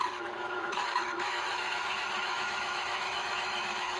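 Small electric citrus juicer running while an orange half is pressed down onto its spinning reamer cone: a steady motor whir with the scraping of fruit on the cone, cutting off suddenly near the end as the motor stops.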